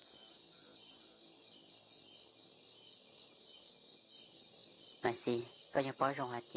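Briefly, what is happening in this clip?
Crickets trilling in one steady, high continuous note.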